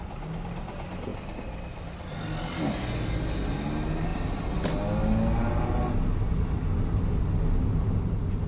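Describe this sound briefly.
A car engine accelerating.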